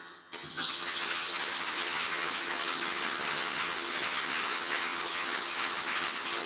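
Audience applauding: a few claps at first, swelling to full, steady clapping about half a second in, and easing slightly near the end.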